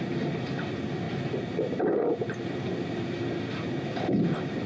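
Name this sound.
thumps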